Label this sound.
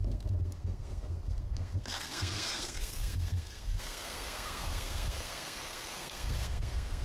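sprinkler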